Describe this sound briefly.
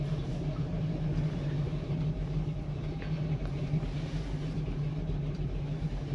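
A 1968 Chevrolet Camaro driving along, its engine running with a steady hum, heard from inside the car.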